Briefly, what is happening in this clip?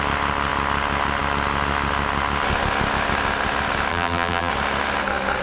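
Corded SDS rotary hammer drill boring an anchor hole into a concrete floor slab, running steadily under load throughout.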